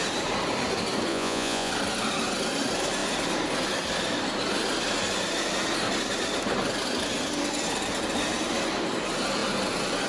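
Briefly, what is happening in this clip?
Toy-grade RC rally car driving: its small electric motor and gear drive whine, rising and falling in pitch as the throttle is worked, over a steady harsh rattle of gears and tyres on a tile floor.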